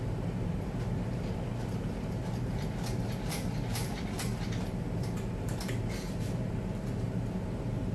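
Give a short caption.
Steady low machine hum throughout.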